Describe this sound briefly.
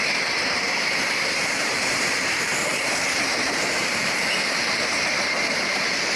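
Freight train of autorack cars rolling past close by, a loud steady rush of wheels on rail with a steady high tone over it.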